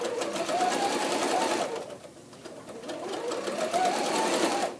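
Electric home sewing machine stitching a seam through layered fabric in two runs, with a short pause about two seconds in. Each run speeds up and then slows down again.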